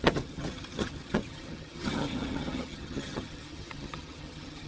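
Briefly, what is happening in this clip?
A swarm of German wasps (Vespula germanica) buzzing steadily around a disturbed nest, with a few brief rustles and knocks breaking in.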